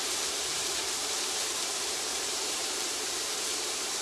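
Chicken pieces frying in a hot frying pan, a steady, even sizzle.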